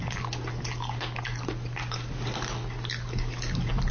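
Close-up chewing of a mouthful of animal-style fries with creamy sauce and caramelized onions: many short, irregular mouth clicks and smacks. A steady low hum runs underneath.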